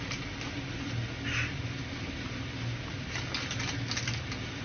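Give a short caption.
Plastic packaging crinkling and rustling in several short bursts as powder is shaken out into a bag-lined bowl, over a steady low hum.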